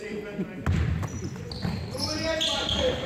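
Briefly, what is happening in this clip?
Basketball game sounds in a sports hall: a ball bouncing on the wooden court, players' feet on the floor and voices calling.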